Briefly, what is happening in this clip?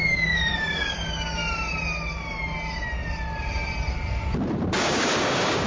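Shipboard surface-to-air missile launches over a steady low rumble.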